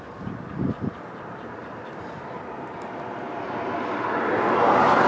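Traffic on a busy road: a passing vehicle's noise swells over the last few seconds. A couple of low thumps come about a second in.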